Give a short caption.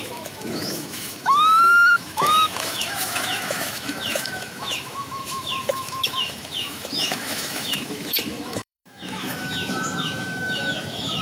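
Birds chirping steadily in the background. A few louder short rising-and-falling calls stand out.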